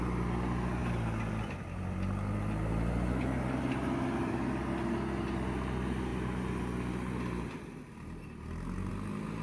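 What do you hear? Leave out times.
JCB backhoe loader's diesel engine working under load as it pushes and scoops soil, its pitch rising and falling with the throttle.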